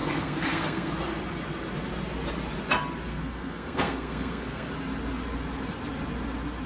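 Steady low mechanical rumble of kitchen noise, with a few sharp clinks about half a second, two and a half and three and a half seconds in.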